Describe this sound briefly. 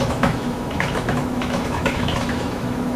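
Typing on a computer keyboard: a run of quick, irregular key clicks as a terminal command is keyed in, over a faint steady hum.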